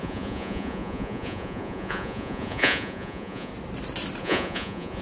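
A handful of short knocks and rustles from people handling things, the loudest just under three seconds in and a few more together near the end, over a steady low hum.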